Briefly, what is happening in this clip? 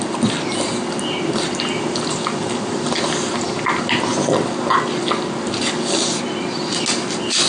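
A pug chewing and biting into watermelon: irregular short smacks and crunches of eating, some louder bites standing out.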